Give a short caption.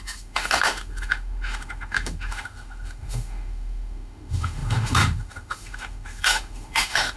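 Plastic play-food pieces being handled and stacked into a toy sandwich: scattered sharp clicks and taps as the slices are set down on one another.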